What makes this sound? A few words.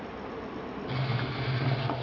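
gear motor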